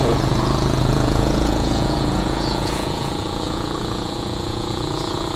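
A motor vehicle engine running steadily close by, gradually getting quieter.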